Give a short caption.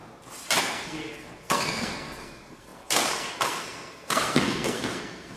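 Badminton rally.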